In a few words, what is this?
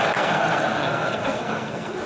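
audience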